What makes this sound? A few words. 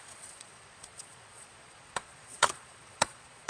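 axe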